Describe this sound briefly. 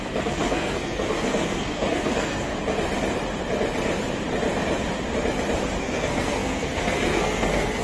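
Taiwan Railways push-pull Tze-Chiang express (E1000 series) passing through a station at high speed: a loud, steady noise of wheels on rails and coaches going by.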